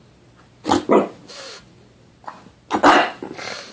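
Pug barking: a quick pair of barks about a second in and a single louder bark near the end, each followed by a breathy huff. These are demand barks at the owner for not throwing the ball.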